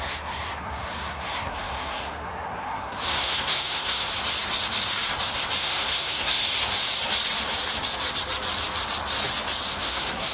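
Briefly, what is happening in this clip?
Sandpaper rubbed by hand over the wall surface at the edge of a recessed wall fixture.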